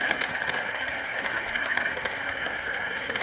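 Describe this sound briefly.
Modified race car engine running at racing speed, heard through heavy rattle and wind rush on the onboard camera. The engine note rises several times as the car accelerates out of corners.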